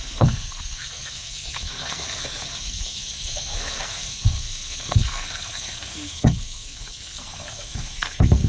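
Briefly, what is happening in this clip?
Kayak paddle strokes: each stroke brings a sharp knock and splash.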